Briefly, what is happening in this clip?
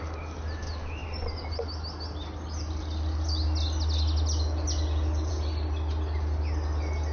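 Small birds chirping and calling over a steady low rumble.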